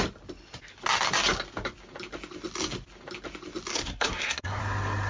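Scattered rustling and scraping noises, loudest just after the start and again about half a second in. Near the end a water pump's steady hum starts suddenly, a low drone with a fainter, higher whine over it.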